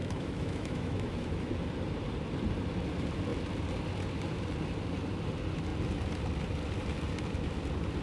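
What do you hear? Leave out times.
Car driving through a flooded street in rain, heard from inside the cabin: a steady low rush of water churning and spraying under the car.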